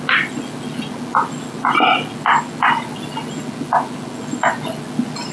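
Chalk writing on a blackboard: about ten faint, short taps and scrapes of the chalk stick, spaced irregularly, with a slightly longer scrape near the end.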